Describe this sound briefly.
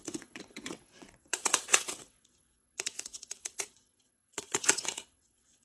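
Blind-bag packaging being torn open and crinkled by hand.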